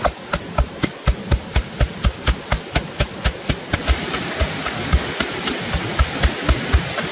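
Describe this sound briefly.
A knife chopping on a wooden cutting board.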